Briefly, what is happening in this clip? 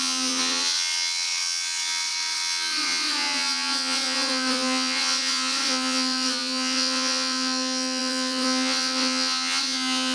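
Renovator 250-watt oscillating multi-tool running with a steady high whine, the pitch sagging and recovering several times as its round segment saw blade bites into a weathered wooden board.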